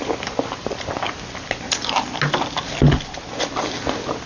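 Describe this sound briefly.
Close-miked mouth sounds of eating fried pomfret with rice and raw vegetables.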